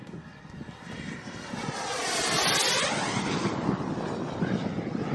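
Turbine engine of a radio-controlled model jet flying past, growing to its loudest about one and a half to two and a half seconds in with a sweeping whoosh, then slowly fading.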